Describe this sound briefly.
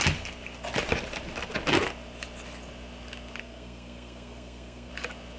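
A few light clicks and rustles of a plastic blister pack and cardboard as an item is lifted out of a box and handled, over a low steady hum.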